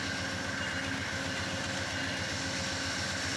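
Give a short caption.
Amtrak passenger train led by a GE Genesis diesel locomotive approaching and passing.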